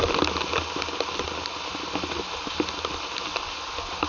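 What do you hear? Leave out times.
Water rushing, splashing and dripping inside a storm-drain pipe, with many scattered sharp drips and knocks.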